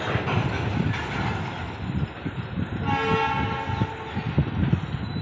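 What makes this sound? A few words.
train horn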